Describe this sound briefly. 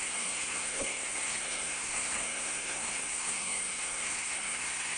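Large vertical band saw running and cutting wood, a steady high hiss and whine with no let-up.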